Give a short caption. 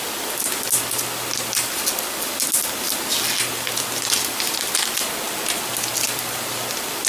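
A small clear plastic wrapper crinkling in the fingers as it is handled and peeled.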